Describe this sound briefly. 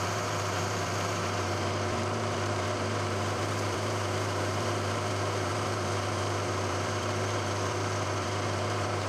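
Milling machine running.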